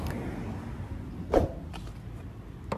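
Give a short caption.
About a dozen short, sharp clicks and knocks from parts being handled and fitted in a car's engine bay around the airbox and its sensor connectors, over a low steady hum.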